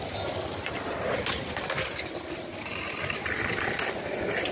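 Skateboard wheels rolling over rough concrete, with a few sharp clacks from the boards.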